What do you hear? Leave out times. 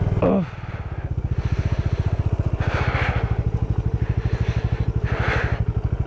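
Motorcycle engine running at low, steady revs while riding down a steep, loose, muddy track.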